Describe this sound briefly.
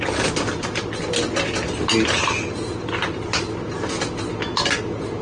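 Cooked mussels being moved from the pan onto a plate: shells and a utensil clinking and clattering against the dishes in irregular clicks, a few of them louder.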